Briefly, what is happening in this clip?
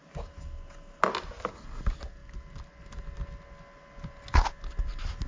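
Small FPV drone being handled by hand: irregular knocks and bumps with low rumble.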